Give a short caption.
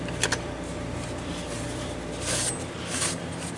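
Cloth rag rubbed along a sawmill's steel band blade, wiping it: a single click early.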